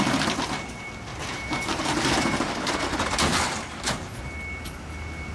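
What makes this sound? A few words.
roll-up shutter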